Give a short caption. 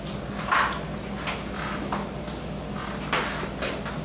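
Room tone with a steady low hum, broken by a handful of light, short taps and knocks.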